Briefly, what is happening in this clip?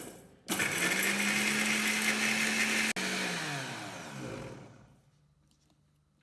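Electric kitchen mixer grinder chopping ginger and green chillies: a short pulse.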